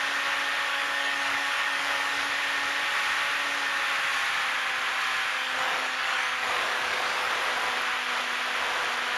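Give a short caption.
Electric motor and propeller of a HobbyZone Super Cub RC plane whining steadily in flight, heard from the plane's onboard camera over loud wind rush.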